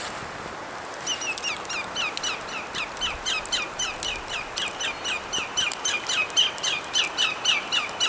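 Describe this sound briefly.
Campfire crackling with a steady hiss and sharp pops.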